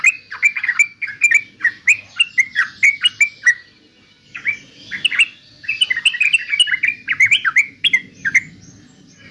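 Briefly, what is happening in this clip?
Yellow-vented bulbul singing.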